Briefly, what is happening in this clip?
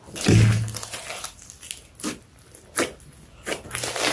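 Hands squishing and stretching slime, giving irregular short crackling pops and sticky crunches.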